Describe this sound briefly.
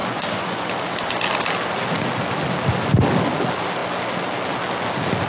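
A candle in its holder set down on a wooden lectern: a few faint clicks of handling.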